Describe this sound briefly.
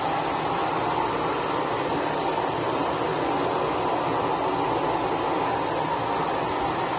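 Hair dryer running steadily on the floor, blowing air to dry a wet cat after its bath, with a faint steady whine over the rush of air.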